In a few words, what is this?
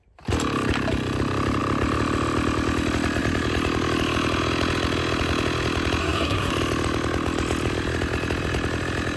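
chainsaw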